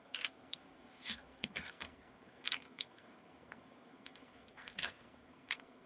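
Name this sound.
parchment paper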